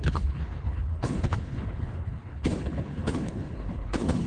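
Consumer fireworks cake firing, with aerial effects bursting overhead: a string of about seven sharp bangs at uneven intervals, some in quick pairs.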